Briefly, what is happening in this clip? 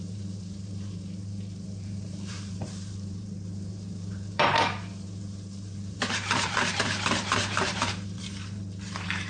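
Wire whisk beating crepe batter in a plastic bowl: rapid scraping and clicking of the wires against the bowl.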